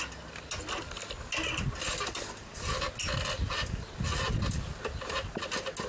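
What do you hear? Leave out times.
Handling noise: scattered clicks and short rustles as banknotes and a cushion are handled on a garden swing.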